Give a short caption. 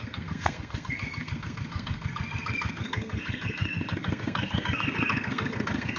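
An engine idling steadily off-screen, its firing an even rapid beat that does not change.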